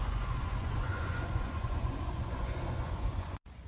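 Steady low rumble with a faint hiss, cut off suddenly about three and a half seconds in.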